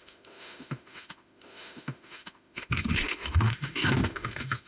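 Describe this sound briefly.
Handfuls of dry wood shavings rustling and scraping as they are scooped and packed by hand around a metal lid set in a wooden floor.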